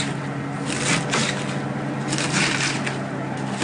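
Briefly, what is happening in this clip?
Kitchen knife chopping Napa cabbage finely on a wooden cutting board.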